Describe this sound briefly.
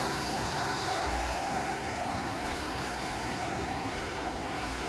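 Redroad V17 cordless stick vacuum running very quietly in eco mode with its turbo brush head moving over the floor: a steady whoosh of airflow with a faint constant whine.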